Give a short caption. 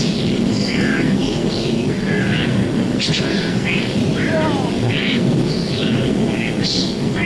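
A flock of gulls calling as it lands on the water: many short, high calls, overlapping and scattered throughout.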